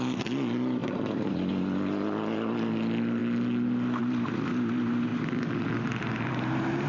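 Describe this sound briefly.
Rally cars driven hard through tight corners, their engines revving up and falling back again and again with the gear changes.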